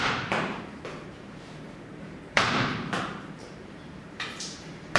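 A ball thrown hard against a wall, hitting with a loud smack about every two and a half seconds, each hit followed by a softer bounce off the floor. The hits echo in a bare room.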